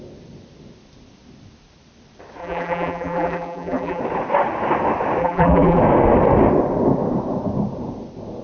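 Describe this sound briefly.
Thunder rumbling.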